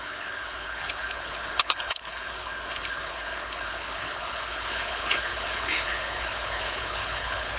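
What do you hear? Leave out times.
VIA Rail diesel-hauled passenger train approaching and passing. The locomotive's engine drone grows steadily louder.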